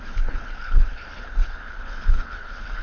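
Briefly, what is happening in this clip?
Shallow, fast river running over stones, a steady rushing. Irregular low thumps and rumbles on the microphone.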